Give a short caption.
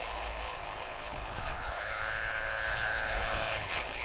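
Cordless Dremel rotary tool spinning a soft felt buffing wheel with polish against a stripped die-cast car body.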